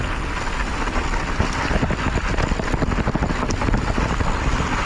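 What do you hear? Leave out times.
Mountain bike rolling fast over a dirt and gravel singletrack.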